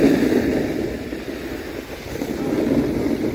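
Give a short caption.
Skis sliding and scraping over groomed snow, with wind rushing on the microphone.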